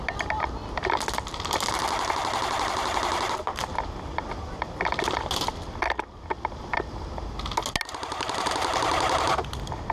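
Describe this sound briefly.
Airsoft guns firing in rapid, full-auto bursts.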